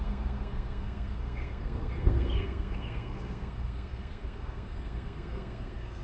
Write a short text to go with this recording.
Cicadas sound, Dogs barking, Ecological pool, A small village in the evening